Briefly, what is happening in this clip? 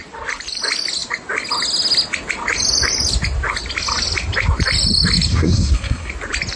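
Male kalij pheasant calling: long runs of rapid, guttural clucking notes, with sharper higher notes mixed in.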